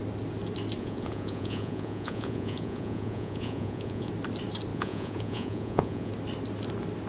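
A hamster chewing food as it eats: faint, irregular little clicks over a steady low hum, with one sharper click about five and a half seconds in.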